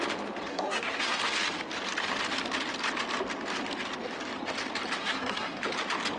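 Close-miked soil and leaf litter giving a dense, irregular crackling and rustling made of many small clicks.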